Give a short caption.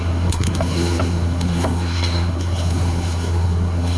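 Allen key turning the pad retaining pin into a motorcycle brake caliper.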